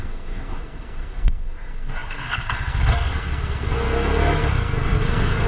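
CFMoto 250NK motorcycle's single-cylinder engine running as the bike pulls away and gathers speed, growing louder over the last few seconds. A sharp thump about a second in.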